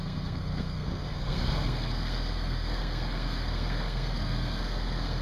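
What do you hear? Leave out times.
Boat's outboard motor running steadily at low pitch, with wind and water noise on the microphone.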